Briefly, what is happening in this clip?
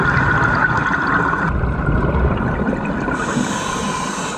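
Underwater sound of a scuba dive: a steady hum.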